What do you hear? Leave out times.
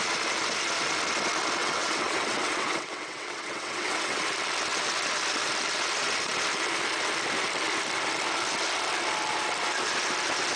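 Yamaha FZ16 motorcycle's 153 cc single-cylinder engine running steadily at highway speed under a dense rush of wind and road noise, heard from the moving bike.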